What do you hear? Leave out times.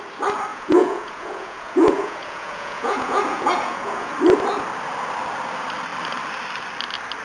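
Šarplaninac puppies, about two months old, giving short yaps and barks in irregular runs.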